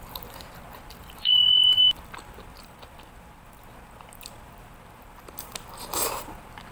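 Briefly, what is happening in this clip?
Close-up mouth sounds of eating by hand: chewing and crunching with small clicks, as rice and spicy-cooked land snail meat are eaten.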